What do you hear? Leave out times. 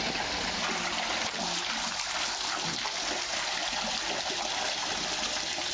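Cow-shed wash water carrying dung and urine pouring steadily from a drain channel and splashing into a collection tank below.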